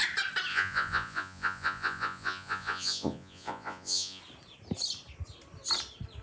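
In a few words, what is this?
birds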